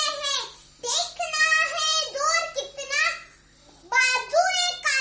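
Speech only: a young girl speaking in phrases, with a short pause about three seconds in.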